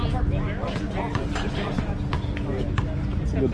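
Basketball bouncing on an outdoor hard court during play, a handful of sharp bounces spaced about a second apart, with players' voices around it.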